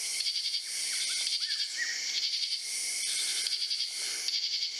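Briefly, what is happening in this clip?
A chorus of night-singing insects.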